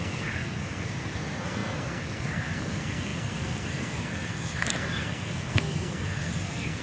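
Steady wind rumbling on the microphone, with faint bird calls now and then and two soft clicks about five and six seconds in.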